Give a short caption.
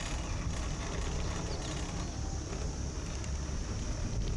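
Chairlift ride in summer: a steady high-pitched insect chorus from the grassy slope over a low rumble of wind and the moving lift.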